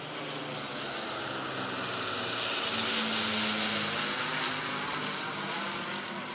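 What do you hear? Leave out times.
Avro Lancaster bomber with two single-engine fighters flying over in formation: the drone of their piston engines.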